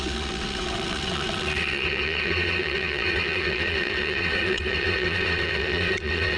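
CNC lathe turning a Haynes 188 superalloy bar with a carbide insert under flood coolant: steady cutting and spindle noise with coolant spray. About one and a half seconds in, a thin steady high squeal joins, which is usual when roughing a tough superalloy like Haynes 188, and a few sharp ticks come near the end.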